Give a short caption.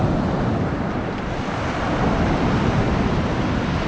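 Surf washing onto a sandy beach, a steady noise of breaking waves that swells and eases, with wind buffeting the microphone.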